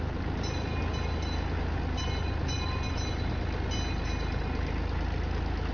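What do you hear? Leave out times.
1960 Fordson Dexta tractor's three-cylinder Perkins diesel running steadily, heard up close from the driver's seat, with faint clangs of a handbell ahead.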